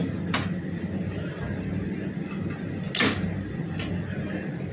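Pan of beef masala cooking on a gas stove: a steady low hum with faint cooking noise, and a few brief knocks or scrapes, the loudest about three seconds in.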